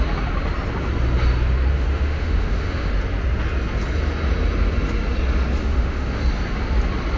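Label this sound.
outdoor ambience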